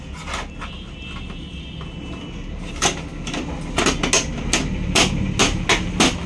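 Sharp plastic clicks and knocks as the Canon G2770 printer's lock and parts are handled and pressed into place. They come about two and a half seconds in, a run of about a dozen, two or three a second.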